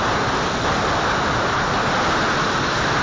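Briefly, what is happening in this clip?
Air rushing over the onboard camera of an RC glider as it is launched and climbs on a towline: loud, steady wind noise that comes up abruptly at the launch.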